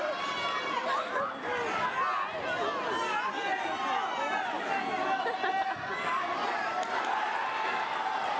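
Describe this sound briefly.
Spectators in a gym shouting, yelling encouragement and talking over one another during a wrestling bout.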